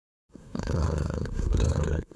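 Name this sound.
cat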